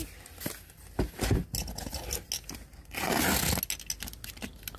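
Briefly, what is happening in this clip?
Packing tape on a cardboard box being slit with a box cutter and torn open, with cardboard rustling and small knocks from the boxes being handled.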